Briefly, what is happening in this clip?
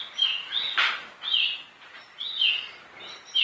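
Domestic canaries chirping in their breeding cages.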